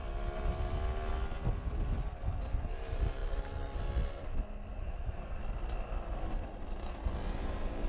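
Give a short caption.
Yamaha RX-King's two-stroke single-cylinder engine running while riding, its pitch rising and falling with the throttle, over heavy wind rumble on the microphone.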